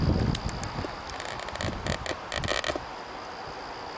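A run of quick metallic clicks and rattles, like carabiners and climbing hardware knocking together, a little over a second in, after a low thump of handling or wind on the microphone at the start. A steady high insect trill runs underneath.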